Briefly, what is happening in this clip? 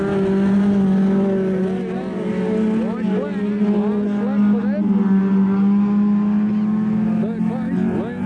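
Engines of several small sedan race cars running hard around a dirt speedway oval, their pitch climbing and falling as they lap.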